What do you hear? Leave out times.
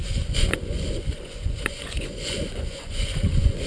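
Muffled handling noise from a camera held by a lioness: her fur rubbing over the microphone in low rumbling surges, with a few sharp clicks and knocks on the camera body.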